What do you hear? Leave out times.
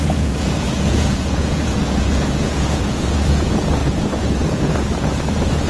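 Wind buffeting the microphone and water rushing and splashing past a moving boat, over a steady low rumble.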